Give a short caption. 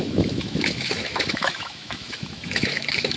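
Smallmouth bass thrashing on a rope stringer in shallow river water.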